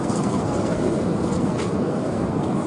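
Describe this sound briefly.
Steady murmur of many voices, with no single speaker standing out.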